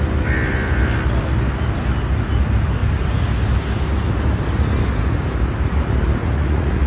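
Outdoor ambient noise dominated by a loud, steady low rumble, with a brief high warbling sound about half a second in.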